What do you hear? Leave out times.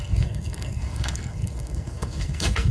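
Metal spoon stirring rice in a metal camping pot over a wood fire, clinking and scraping against the pot's sides.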